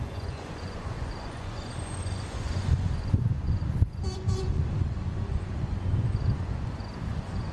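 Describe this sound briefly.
Steady low rumble of city traffic heard from a rooftop above a busy boulevard.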